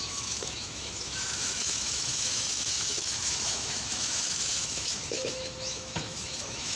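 Goats tugging and chewing at a pile of dry fodder stalks: a crackly rustling with scattered snaps and clicks. A short, steady-pitched animal call sounds faintly about five and a half seconds in.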